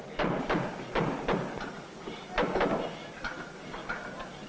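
Irregular sharp knocks of tools striking the wooden boat hull, a couple a second in loose clusters, each with a short ring, as in hand hammering during plank-boat building.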